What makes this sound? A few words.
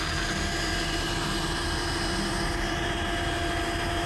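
RC vehicle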